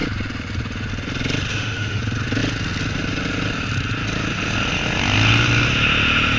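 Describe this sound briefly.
Dirt bike engine running at a slow pace on a motocross track, the pitch rising and falling as the throttle is opened and closed.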